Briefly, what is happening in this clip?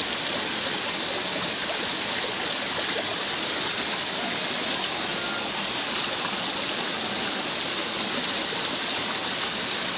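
Muddy rainwater runoff rushing down a dirt slope: a steady rush of flowing water that does not change.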